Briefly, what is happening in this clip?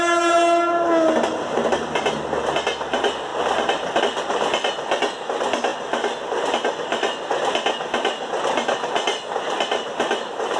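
WAP-7 electric locomotive sounding one long horn blast as it passes at speed.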